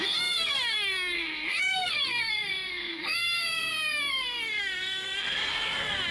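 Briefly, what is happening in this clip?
Vegeta's dubbed Dragon Ball Z scream, a high-pitched meow-like cry repeated in about five long calls that each fall in pitch.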